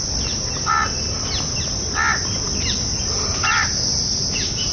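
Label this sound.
bird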